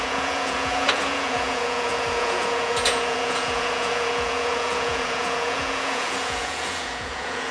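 JCB tracked excavator's diesel engine running steadily under load, a loud even hum with a few steady tones in it. Two sharp clicks stand out, about a half and two and a half seconds in.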